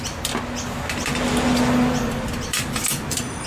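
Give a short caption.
An A-BF electric screwdriver whirring in short runs, about five brief bursts, as it backs screws out of a metal hard-drive caddy. Between the runs come small clicks and clatter of screws and the sheet-metal bracket being handled.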